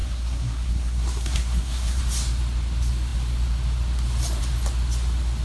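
Steady low room hum, with a few faint, brief brushing sounds of a karate uniform and bare feet moving on a wooden floor during a kata.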